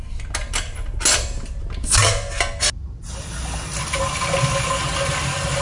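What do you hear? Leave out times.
Pressure relief valve on a 4-gallon stainless keg-cleaning can venting its CO2 pressure.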